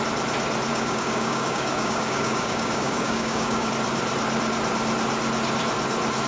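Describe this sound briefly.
Kintetsu 30000 series Vista EX electric train idling, its equipment and air-conditioning giving a steady hum with several constant tones and no change in pitch or level.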